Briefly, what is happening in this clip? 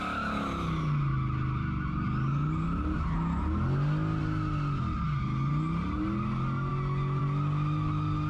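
Turbocharged LS V8 in a Nissan 350Z drift car revving up and down over and over while its rear tyres squeal without a break through donuts.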